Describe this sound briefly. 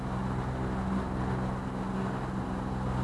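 Small canal cruiser's engine running steadily at cruising speed, with a constant low hum.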